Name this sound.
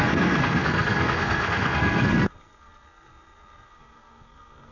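cordless drill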